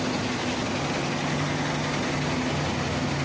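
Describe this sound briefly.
An engine idling steadily.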